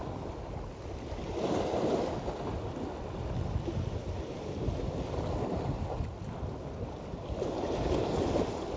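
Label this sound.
waves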